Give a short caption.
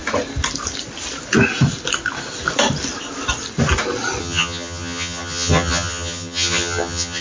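Close-up eating sounds: a man chewing and smacking his lips, with his fingers mixing rice and curry on a metal plate, in irregular short wet clicks and scrapes.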